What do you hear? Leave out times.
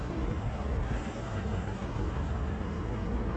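Steady road traffic noise: a low rumble of passing vehicles that gradually grows louder.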